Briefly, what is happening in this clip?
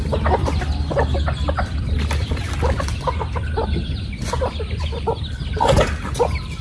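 A flock of domestic chickens clucking as they gather and peck, with many short clucks scattered throughout.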